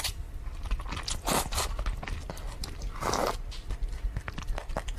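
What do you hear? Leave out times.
Close-miked eating sounds: noodles slurped from broth and chewed, with irregular wet mouth smacks and clicks. A steady low hum runs underneath.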